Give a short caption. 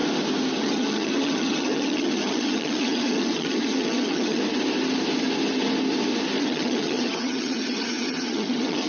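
Passenger train running out of the station, heard from the open coach doorway: a steady rumble of wheels and running gear.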